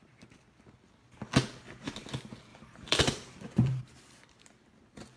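A cardboard shipping box being cut open by hand: a few short knocks and scrapes as the tool works through the tape and flaps, the longest and loudest about three seconds in.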